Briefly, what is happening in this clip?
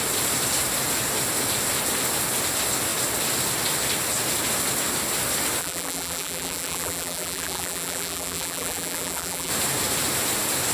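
Heavy rain falling steadily: a dense, even hiss made of countless small drop impacts, with no let-up.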